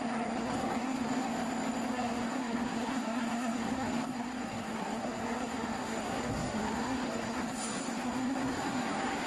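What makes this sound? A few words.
fire engine siren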